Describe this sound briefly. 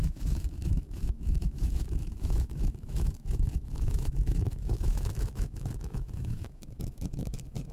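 Fingernails scratching fast and without letup on a star-shaped object.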